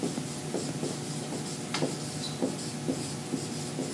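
Dry-erase marker writing on a whiteboard: a faint run of short strokes and taps as letters are written, with one sharper tick about two seconds in.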